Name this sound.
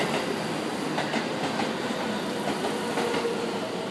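train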